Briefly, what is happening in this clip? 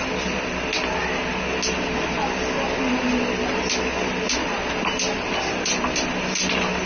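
Irregular sharp metallic clicks and clinks of a hand tool on the bolts and metal fittings of an office chair's armrest and seat plate during assembly.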